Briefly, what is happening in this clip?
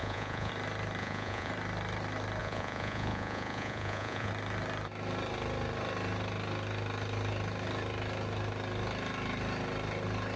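Engine of a motorized outrigger pumpboat running steadily under way, with an even, rapid pulsing beat.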